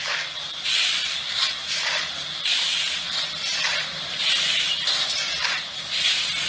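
Steel shovels scraping into a pile of crushed stone and flinging the gravel, a rough scrape-and-rattle repeating about once a second from several men working together.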